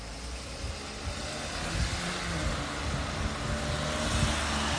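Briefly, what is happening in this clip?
A car driving past on the street.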